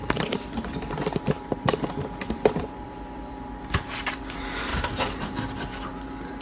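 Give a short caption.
Scattered light clicks, taps and scratches from a plastic car grille being handled on a fabric couch, some close together in quick runs, over a faint steady hum in the room.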